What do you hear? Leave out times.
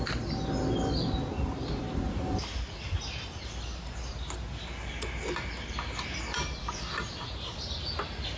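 Scattered sharp metal clicks and clinks, about a dozen spread irregularly, from hand tools and scooter CVT parts being handled: the variator face, a variator/clutch holder tool and a breaker bar with a 19mm socket fitted to the clutch nut. Birds chirp faintly in the background.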